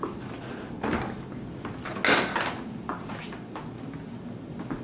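Kitchen handling sounds: one loud, sharp knock about two seconds in, then a few lighter knocks and rustles.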